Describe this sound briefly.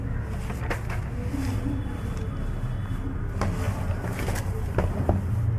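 Pen writing on notebook paper: scattered short scratches and light ticks of the pen tip, over a steady low rumble in the background.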